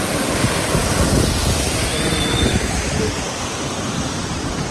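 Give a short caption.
Waterfall rushing in a steady roar of falling water.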